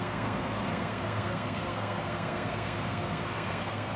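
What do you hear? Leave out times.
Claas Lexion 560 combine harvester running steadily while threshing soybeans: engine and threshing machinery under load, a constant low drone with an even hiss over it.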